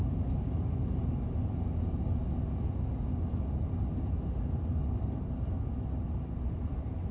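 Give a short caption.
Car being driven: a steady low rumble of road and engine noise.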